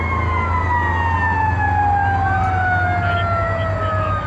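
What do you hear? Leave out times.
Sirens of Holland Township fire rescue truck 1272 approaching on an emergency response. Several siren tones overlap.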